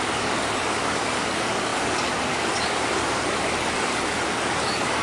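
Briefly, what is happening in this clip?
Steady rushing of river water flowing over and around rocks.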